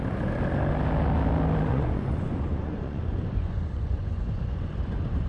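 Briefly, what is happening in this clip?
Paramotor engine and propeller running.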